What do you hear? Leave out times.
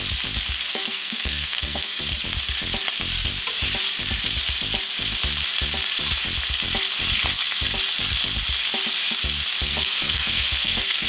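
Bacon, red onion rings and pineapple slices frying in a hot stovetop grill pan, a steady sizzle.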